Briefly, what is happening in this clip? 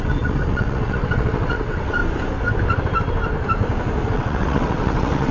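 Royal Enfield Classic 350's single-cylinder engine running steadily under way.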